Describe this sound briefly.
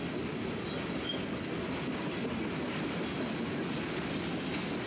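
CSX freight train of covered hopper cars rolling past.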